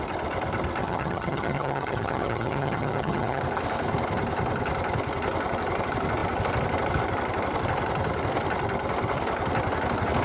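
2004 Honda Karisma motorcycle's small single-cylinder engine running steadily, faint and even, with a fast low rattle.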